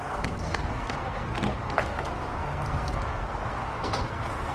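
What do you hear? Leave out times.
Skateboard wheels rolling on smooth concrete: a steady low rumble with scattered light clicks.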